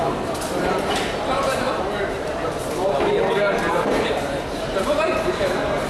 Allahabad Station
Ambiance gare centrale de Allahabad
Uttar Pradesh, India